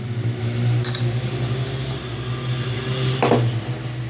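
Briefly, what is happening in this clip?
Scattered light clicks and taps of small hard parts being handled: PVC end caps slid on a brass shaft and thin plastic blade strips picked up, about half a dozen sharp clicks over a low steady hum.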